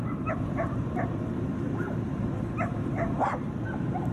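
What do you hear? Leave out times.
Dogs barking.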